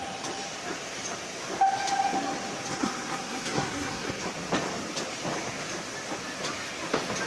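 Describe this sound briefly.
Steam locomotive whistle.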